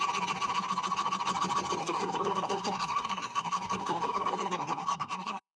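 Steel rasp shaping an oak hammer-handle blank clamped in a vise: continuous fast scraping strokes that stop abruptly a little before the end, followed by a brief tap.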